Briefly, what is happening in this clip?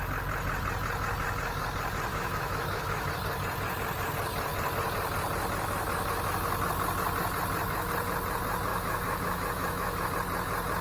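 Ford 7.3 L Powerstroke turbo-diesel V8 of a 1996 F-250 idling steadily with an even, rapid rhythm.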